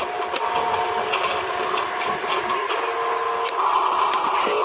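Small electric lift motor of a Huina RC dump truck whining steadily as it tilts the dump bed up. The whine grows louder and changes about three seconds in, with a few faint clicks.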